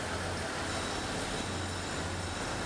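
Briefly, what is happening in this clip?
Electric train standing at a platform, its onboard equipment giving a steady low hum over a noisy background.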